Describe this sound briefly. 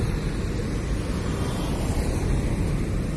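Road traffic: a steady low rumble of cars and motorcycles moving on a city road.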